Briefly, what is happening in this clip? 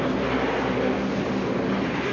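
Airless paint sprayer running steadily while spraying roof coating: a constant motor-and-pump hum with the hiss of the spray.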